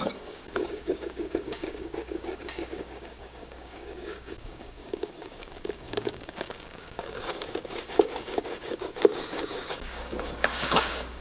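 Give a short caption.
Heated hand burnishing tool rubbed back and forth along a leather boot sole edge, melting wax into the freshly dyed edge.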